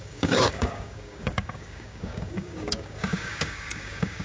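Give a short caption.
Electric drill-driver with a socket bit backing out the plastic glovebox-mounting screws under the dashboard.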